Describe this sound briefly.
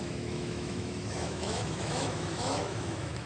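V8 demolition derby cars' engines running together with a steady low rumble, their revs sweeping up and falling back again and again as the cars accelerate and back off.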